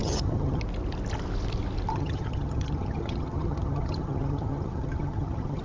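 Steady rush of spillway water flowing past a rocky bank, an even, low-weighted noise.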